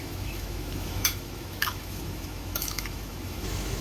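Metal spoon stirring chunks of raw chicken in a spice-and-oil marinade in a glass bowl: wet squishing, with three sharp clinks of the spoon against the glass.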